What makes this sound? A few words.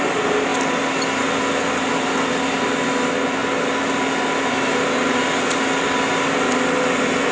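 engine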